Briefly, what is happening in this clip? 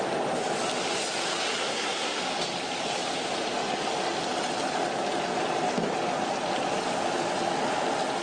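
Egg-battered crab deep-frying in a wok of hot oil: a loud, steady sizzle and bubbling, over a steady mechanical hum, with a few light clicks.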